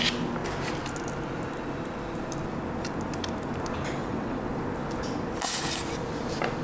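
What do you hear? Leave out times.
Wet squishing and splatting of ketchup and mustard streaming onto a pan of mayonnaise.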